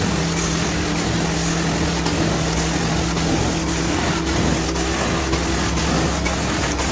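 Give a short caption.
Hot-water carpet extraction machine running: its wand hisses steadily over a low hum as hot water is sprayed into the carpet and sucked back up.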